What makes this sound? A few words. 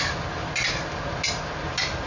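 spatula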